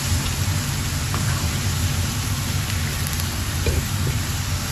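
Battered chicken pieces deep-frying in a pan of hot oil: a steady crackling sizzle, with a low steady hum beneath it.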